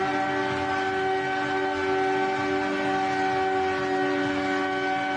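XTurismo hoverbike hovering, its propellers giving a steady whine of several held tones over a rushing noise, with no change in pitch or level.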